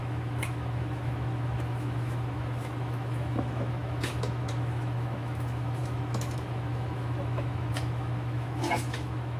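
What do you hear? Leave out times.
Fork and knife clinking and scraping against a plate.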